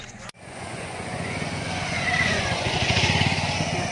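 Motorcycle engine running close by, starting abruptly after a cut about half a second in and growing louder over the next few seconds.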